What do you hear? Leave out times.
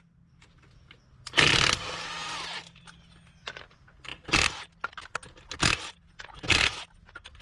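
Lug nuts being removed from a pickup's wheel.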